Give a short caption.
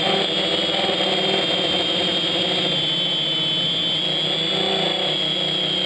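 Quadcopter's electric motors and propellers recorded from on board, a steady buzzing drone with a high whine above it, its pitch wavering up and down as the throttle changes.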